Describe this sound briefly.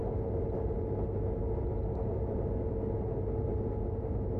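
Sotetsu 9000-series electric train heard from inside a car: rumble of wheels on rail under a steady whine from its Hitachi IGBT-VVVF traction motors and right-angle cardan gear drive.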